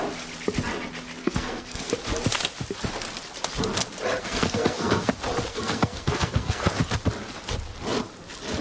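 Brown bears moving close by through brush: a run of irregular knocks, cracks and scuffs from their heavy steps and the twigs under them, with some breathy sounds between.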